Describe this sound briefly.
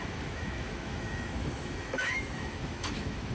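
Renfe Tren Hotel passenger coaches rolling past a station platform: a steady low rumble of wheels on the rails.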